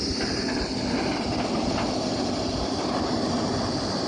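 Truck-mounted borewell drilling rig running steadily: a continuous mechanical drone with a constant high hiss over it.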